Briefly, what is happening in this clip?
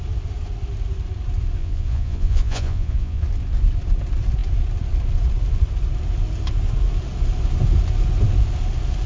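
Inside the cabin of a Tesla Model X, an electric car, driving on a rain-soaked road.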